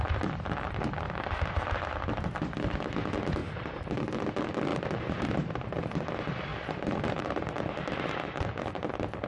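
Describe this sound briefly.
Aerial fireworks shells bursting in a dense, continuous barrage of booms and crackles.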